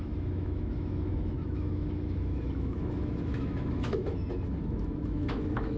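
Fishing boat's engine running with a steady low drone, with a few short knocks and clatters about three and a half seconds in and again near the end.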